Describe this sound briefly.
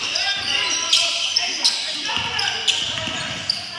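Indoor basketball game in a gym: the ball bouncing on the court and sneakers squeaking a few times, over indistinct players' and spectators' voices echoing in the large hall.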